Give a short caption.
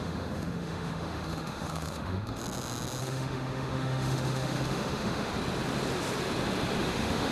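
Onboard sound of an RC aerobatic airplane in flight: a steady rush of wind over the tail-mounted camera's microphone, with the motor and propeller running underneath and a faint high whine that swells and fades as the plane manoeuvres.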